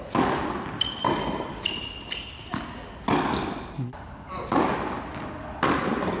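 Tennis serve and rally on an indoor hard court: a tennis ball is struck by rackets and bounces on the court, making sharp pops about every second that echo around the hall. Short high sneaker squeaks come between the shots.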